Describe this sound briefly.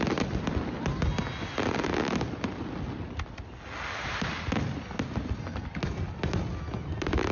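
Aerial fireworks shells bursting in a dense, irregular barrage of bangs and crackles.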